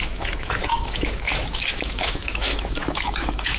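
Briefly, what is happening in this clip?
Close-miked eating: biting into and chewing a long strip of meat held in chopsticks, with many quick, irregular mouth clicks and crackles throughout.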